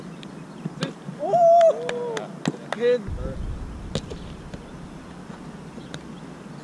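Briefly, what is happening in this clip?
Roundnet (Spikeball) rally: a dozen or so sharp slaps and taps, hands hitting the ball and the ball bouncing off the net, spaced unevenly.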